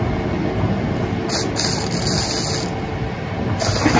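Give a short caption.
Hand-spun turntable carrying a wet acrylic paint pour, its bearing whirring steadily and fading as the spin slows to a stop.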